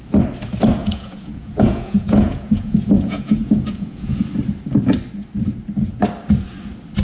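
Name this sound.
power tool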